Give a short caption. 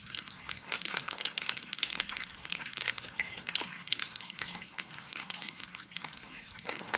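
Foil-lined plastic packet crinkling and rustling in the hand as seasoned flour is shaken out of it into a glass bowl, giving many small crackles, with a steady low hum underneath.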